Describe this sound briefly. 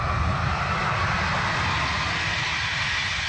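Electric locomotive-hauled passenger train of new coaches passing at speed.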